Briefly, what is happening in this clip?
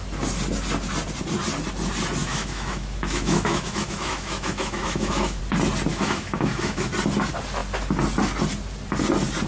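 Chalk writing on a blackboard: an irregular run of short scratching strokes with a few sharper taps as words are written out.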